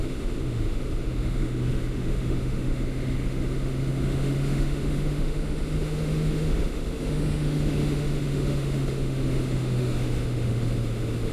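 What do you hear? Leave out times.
Air-cooled inline-four engine of a 1980 Yamaha XS1100 Special running steadily while the motorcycle cruises under way, with rushing wind noise.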